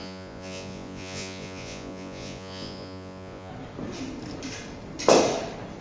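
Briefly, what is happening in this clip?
Props being handled: a plastic bag rustling and small objects clinking and rattling in scattered short bursts.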